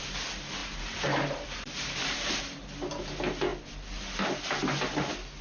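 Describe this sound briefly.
Irregular clinks, knocks and clatter of small hard objects being handled, with a plastic bag rustling.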